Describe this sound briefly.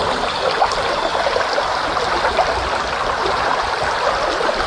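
Water of a small rocky mountain stream running steadily over stones and through riffles.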